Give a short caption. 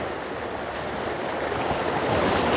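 Surf washing against the jetty, with wind.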